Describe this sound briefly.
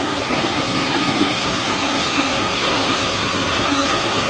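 Inside a Karosa B 961 city bus under way: a steady diesel engine and driveline drone with road noise, and whining tones that rise and fall as the bus changes speed.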